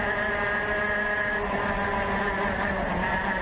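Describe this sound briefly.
Racing kart's two-stroke engine heard from onboard at high revs.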